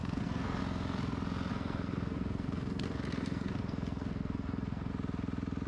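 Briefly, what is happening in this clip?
Dirt bike engine idling steadily.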